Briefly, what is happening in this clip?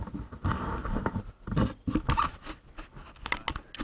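Handling noise from the camera being moved about: rustling and scraping against clothing.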